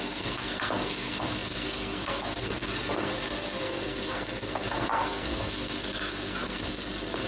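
Boiled potato cubes sizzling in hot oil as they are sautéed until crisp, turned with a wooden spatula that scrapes and taps against the pan every second or two, one scrape louder about five seconds in.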